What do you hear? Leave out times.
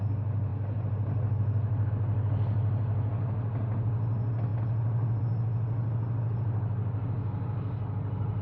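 Diesel locomotive engine running with a steady low drone.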